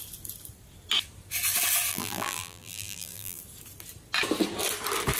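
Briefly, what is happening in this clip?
Plastic bottles and containers being handled over a slime tray: irregular rustling, tapping and shaking of plastic.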